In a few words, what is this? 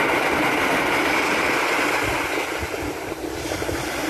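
ocean waves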